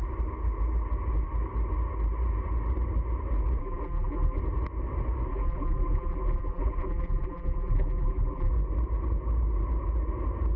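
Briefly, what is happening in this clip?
Heavy wind rushing over an action camera's microphone while riding along a highway at speed, with a steady drone underneath.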